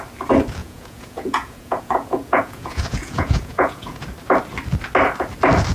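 Hand screwdriver driving a wood screw into a wooden spar glue-up: short, irregular squeaks and creaks as the screw turns in the wood, with the loudest pair a little past four and a half seconds in.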